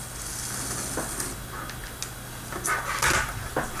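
Small plastic robot-kit parts handled on a wooden table: a soft rustle and a few light clicks, then a sharper clack about three seconds in as the claw assembly is set down, followed by one more click.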